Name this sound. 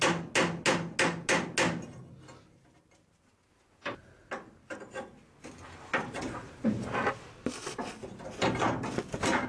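cutoff tool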